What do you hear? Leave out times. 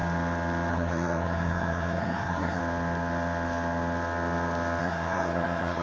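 A small boat's motor running steadily at an even speed while under way.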